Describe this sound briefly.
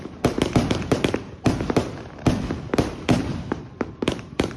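A 500-gram 200-shot firework cake, Samurai Shodown, firing shot after shot.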